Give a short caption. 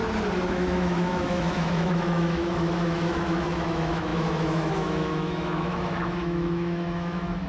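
A pack of racing pickup trucks' engines running hard as they pass one after another. Several engine notes overlap, each dropping in pitch as a truck goes by.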